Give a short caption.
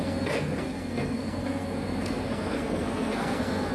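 Heavy diesel machinery running with a steady drone.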